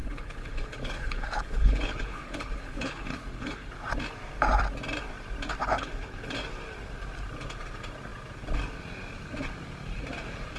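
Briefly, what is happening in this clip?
Yamaha WR200 two-stroke trail bike engine running over rough ground, the revs rising and falling continually. Sharp knocks from bumps and a low wind rumble on a helmet-mounted microphone are mixed in.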